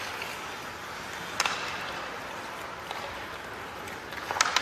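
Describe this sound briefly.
Ice hockey play on a rink: a steady scrape and hiss of skates on the ice, with several sharp knocks of sticks and puck.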